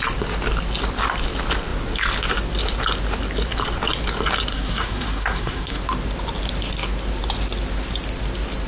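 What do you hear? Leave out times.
Close-miked chewing of oven-baked vegetable-and-chicken spring rolls: soft crunches and small wet mouth clicks at an uneven pace. The rolls have lost some of their crispness since baking.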